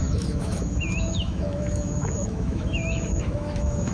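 Birds calling: a short hooked chirp repeating about every two seconds, with a high thin note coming back roughly once a second, over a steady low rumble of outdoor background.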